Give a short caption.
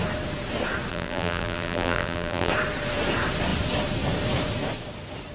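Steady hiss with a faint held tone underneath and faint, indistinct voices.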